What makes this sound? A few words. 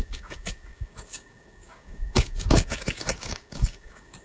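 knocks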